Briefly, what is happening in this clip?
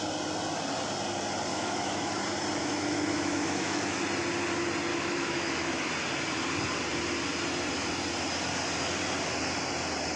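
Diesel engines of loaded Hino and Fuso dump trucks labouring uphill under heavy load, a steady drone that swells slightly as the trucks pass.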